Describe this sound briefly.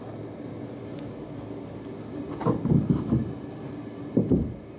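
Dull wooden knocks and thumps as boards are handled and fitted overhead.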